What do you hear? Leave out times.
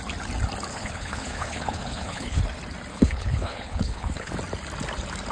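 A shallow woodland stream trickling over rocks.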